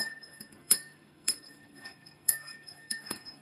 Sound effects > Objects / House appliances
Stirring Tea with a Spoon
A teaspoon clinking against the side of a teacup while the tea is being stirred in a circular motion